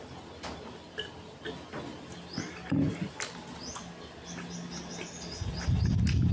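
Close-miked eating sounds: a glass jar knocked down onto a wooden board about two and a half seconds in, small wet clicks of fingers and mouth, then loud chewing that starts near the end.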